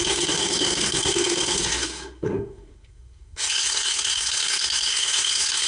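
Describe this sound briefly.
Cordless drill running at a steady speed with a banana spinning on its bit, in two long runs.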